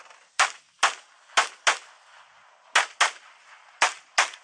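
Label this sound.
pistol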